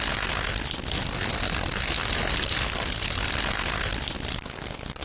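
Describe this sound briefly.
Water sprinkling steadily from a watering can onto the ground, a continuous hiss with scattered small crackles.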